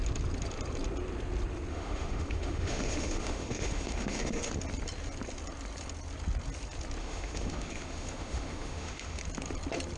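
Mountain bike ridden fast along a dirt singletrack: tyres rolling and the bike rattling over rough ground, with a steady wind rumble on the chest-mounted action camera. A cluster of knocks and rattles comes about three and a half seconds in, and a couple of sharp clicks near the end.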